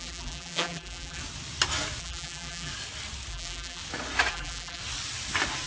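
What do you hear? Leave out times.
Chicken pieces, zucchini and squash sizzling on a Blackstone steel flat-top griddle while metal spatulas scrape and toss them, making about five sharp scrapes and clanks over the steady sizzle.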